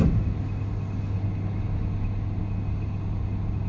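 A Schindler lift running: a short loud knock right at the start, then a steady low hum as the car travels.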